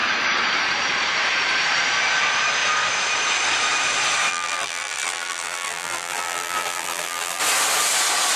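Boeing 757's twin jet engines running on landing: a loud, steady jet roar with a high whine whose pitch falls slowly.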